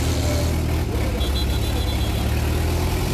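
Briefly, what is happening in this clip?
Tractor diesel engines running loudly and continuously.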